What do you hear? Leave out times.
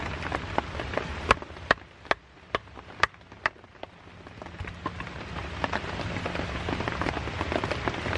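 Wooden baton striking the spine of a fixed-blade knife to split a stake on a chopping stump.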